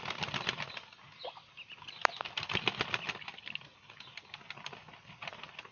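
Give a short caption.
Muscovy duck flapping and shaking its wings in dry straw: bursts of rapid fluttering and rustling.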